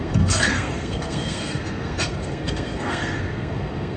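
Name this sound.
hammer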